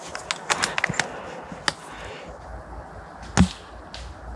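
An airsoft gun fires once, a single sharp crack about three seconds in. A run of light clicks and knocks comes between half a second and one and a half seconds in.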